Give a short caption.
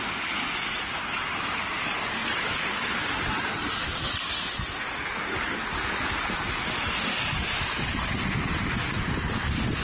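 Small waves washing onto a sandy beach.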